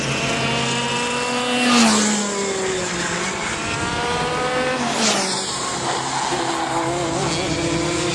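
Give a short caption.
Racing go-kart engines revving up and easing off as karts lap the circuit, with pitch rising on the straights and falling into the corners.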